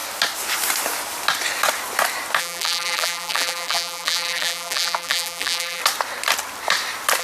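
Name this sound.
knife carving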